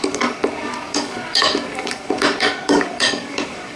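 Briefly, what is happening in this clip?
A plastic spoon stirring thick yogurt and spice marinade in a glass bowl, with irregular clicks and scrapes as the spoon knocks and drags against the glass.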